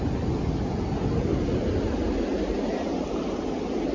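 Loud, steady rush of fast-flowing water at a large canal's gated fall.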